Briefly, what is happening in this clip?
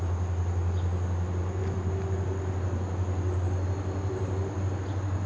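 Diesel freight locomotives rumbling steadily as they approach.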